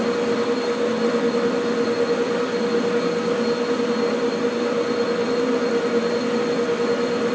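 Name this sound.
lathe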